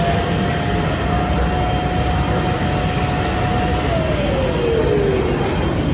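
Automatic cotton candy vending machine running as it spins sugar floss onto a stick: a steady whir with a motor tone that holds level, then winds down in pitch about three and a half seconds in.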